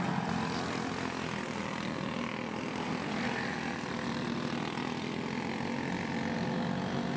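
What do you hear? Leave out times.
Jr Champ caged dirt karts racing on a dirt oval, their small engines running continuously at racing speed as the pack laps the track.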